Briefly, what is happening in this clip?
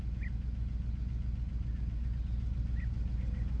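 Diesel power pack of a self-propelled modular transporter running steadily as it moves a heavy load, a deep, even rumble.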